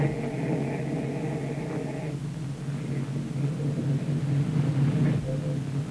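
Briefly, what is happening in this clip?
Steady low machinery hum aboard a 1930s submarine.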